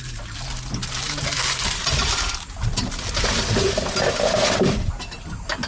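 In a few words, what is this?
water sloshing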